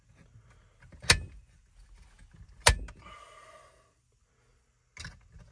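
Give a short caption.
Work on electrical hardware.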